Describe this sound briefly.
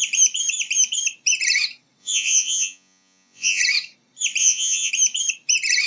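Mouse squeaking.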